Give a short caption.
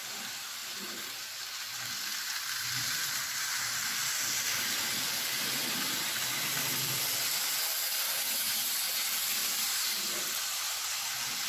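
N scale model trains running.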